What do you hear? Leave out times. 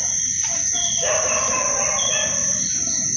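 Night-time animal chorus.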